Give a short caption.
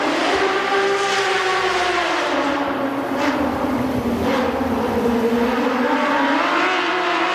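Porsche 997 GT3 rally cars' flat-six engines revving hard as they race past, the note climbing and dropping again and again through gear changes.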